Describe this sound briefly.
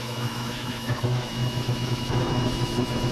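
Electric pressure washer running.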